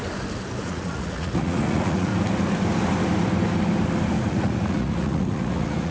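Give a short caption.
Motor yacht engines running at speed, a steady drone under wind on the microphone and water rushing off the hull.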